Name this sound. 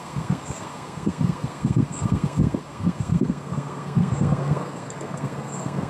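engine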